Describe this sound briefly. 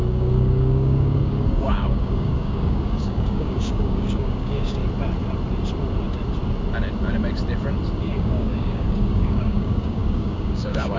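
Bentley W12 engine pulling hard under full throttle, heard from inside the cabin.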